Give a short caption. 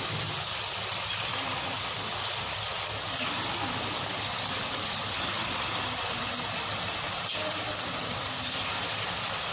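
Marinated chicken pieces deep-frying in hot oil in a kadhai: a steady sizzle with a few small pops.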